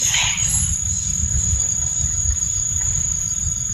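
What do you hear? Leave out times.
A steady high-pitched insect drone.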